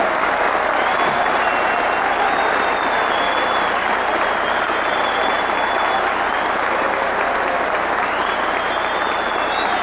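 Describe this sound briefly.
A large audience applauding steadily, with scattered voices calling out over the clapping.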